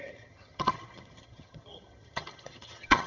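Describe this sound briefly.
Frontenis rally: a rubber ball is struck by a stringed racket and hits the fronton wall, giving sharp, short impacts.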